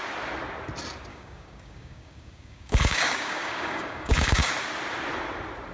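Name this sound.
submachine gun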